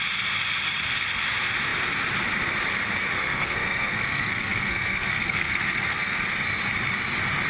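Loud, steady rush of freefall wind blasting over a skydiver's body-mounted camera microphone.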